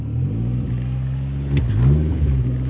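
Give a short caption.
Small off-road trial 4x4s working up steep dirt slopes, their engines revving hard and dropping back again and again. Early on, a loud gritty rush of spinning tyres throwing dirt rides over the engine. Later a modified Suzuki Jimny's engine rises and falls in pitch as it claws up the muddy climb.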